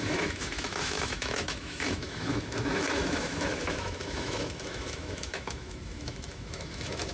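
Adhesive silkscreen transfer being peeled off a glass pane: the plastic film crinkles and crackles with short sharp clicks as it lifts away. The crackles come thickest in the first few seconds, the loudest about three seconds in, then thin out.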